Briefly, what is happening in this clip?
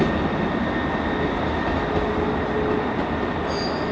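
ScotRail Class 158 diesel multiple unit pulling away over curved track. Its underfloor diesel engines rumble, and a steady high wheel squeal from the curve fades as the train draws away.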